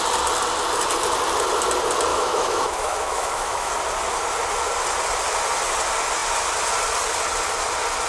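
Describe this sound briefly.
O scale model diesel locomotive running on its track pulling a string of freight cars: steady rolling rumble and clatter of wheels on rail, with a steady high tone over it and the locomotive's onboard diesel engine sound.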